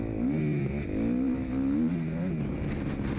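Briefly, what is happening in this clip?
Motocross bike engine under riding load, revving up and falling back over and over as the throttle is worked through corners and over rises.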